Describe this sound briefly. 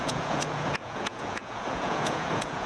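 A small hand-held stone pounding garlic and shallots against a flat, wet river boulder, as a stone pestle on a rock mortar.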